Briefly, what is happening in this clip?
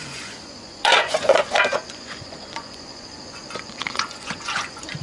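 Liquid poured from a plastic jerrycan into a metal bowl, splashing and trickling.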